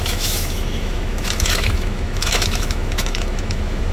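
Plastic mailer packaging rustling and crinkling in a few short spells as it is handled and opened, over a low steady rumble.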